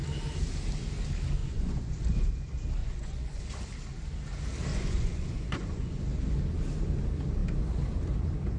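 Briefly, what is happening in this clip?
Car driving slowly on a city street, heard from inside the cabin: steady low engine and road rumble with tyre noise. A brief click comes late on.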